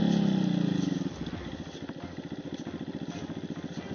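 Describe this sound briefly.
Enduro dirt bike engine running at low revs.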